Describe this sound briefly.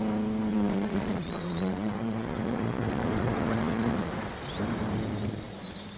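Multirotor's electric motors and propellers heard from its onboard keychain camera: a low hum and a high whine that rise and fall together as the throttle changes, with wind rushing over the small microphone.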